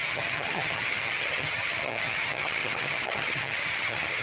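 Steady hiss of the live stream's microphone background noise, with a few faint taps and soft low bumps.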